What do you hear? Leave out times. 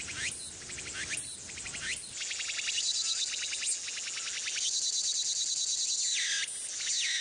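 Cicadas singing.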